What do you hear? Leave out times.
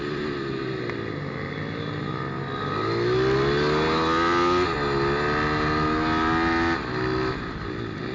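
160cc single-cylinder four-stroke pit bike engine heard from on board while racing, its revs climbing and dropping again and again as it is accelerated out of corners and backed off into them, with wind rushing past.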